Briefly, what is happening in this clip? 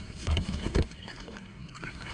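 Water splashing and sloshing as a hooked bass is fought and brought in at the bank.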